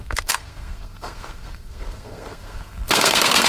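A couple of faint clicks, then near the end a very rapid string of 9mm rifle shots lasting about a second, fired from a Ruger PC Carbine loaded with Winchester steel-cased ammunition.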